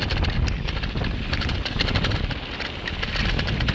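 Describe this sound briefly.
Mountain bike ridden along a dirt trail: tyres crackling over the ground and the bike rattling, with wind buffeting the action camera's microphone.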